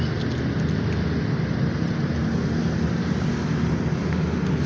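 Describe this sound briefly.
Coins clinking faintly in a hand as they are sorted, a few small clicks, over a steady low rumble with a hum, like a running engine.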